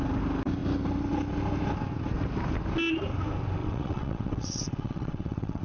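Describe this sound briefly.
Motorcycle engine running steadily under riding load, with horns honking.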